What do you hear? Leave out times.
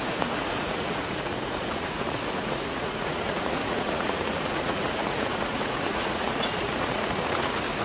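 Heavy typhoon rain falling steadily, an even hiss.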